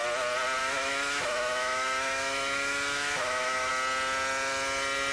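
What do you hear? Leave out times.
Renault V10 engine of the 2002 Renault R202 Formula One car, heard onboard at full throttle. The pitch climbs in each gear.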